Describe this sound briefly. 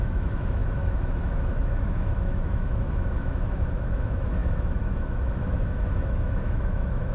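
Volvo semi truck driving at a steady speed: a continuous low rumble of diesel engine and road noise, with faint steady whining tones above it.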